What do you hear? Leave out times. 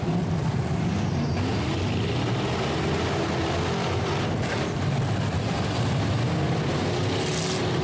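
Several demolition derby cars' engines running and revving hard, pitch rising and falling.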